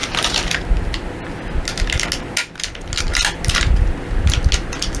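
Clear plastic packaging crinkling and crackling as hands handle and unwrap small plastic toy figures, with irregular clicks and taps throughout.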